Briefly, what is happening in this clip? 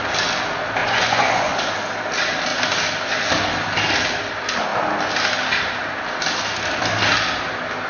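Many small plastic balls rolling and clattering through a plastic marble run, spinning around a plastic funnel bowl and dropping into the tubes: a steady, dense stream of rattling clicks over a continuous rolling sound.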